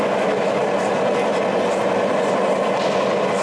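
O gauge model train running along the layout's track, its wheels clicking over the rail joints, over a steady background of noise.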